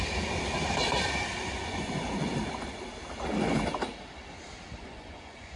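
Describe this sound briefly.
DSB class EB Siemens Vectron electric locomotive and its coaches passing: a slowly rising electric whine grows louder.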